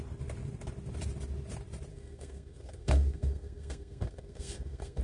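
Hands pressing and rubbing around the plastic bottom case of a Lenovo Ideapad 330-17IKB laptop to snap its clips back in: faint taps and rubs, with one sharp click about three seconds in.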